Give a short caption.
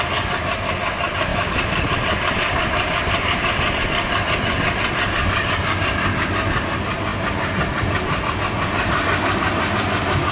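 ALCO WDM-3A diesel locomotive's 16-cylinder ALCO 251 engine chugging under power as the train pulls away and gathers speed, heard from a coach close behind it, mixed with the clatter of the coach's wheels on the track.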